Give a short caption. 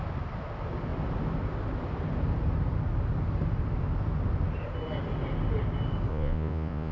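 Steady low rumble of fire apparatus engines running on the fireground, with a few short high beeps and faint, indistinct voices over it.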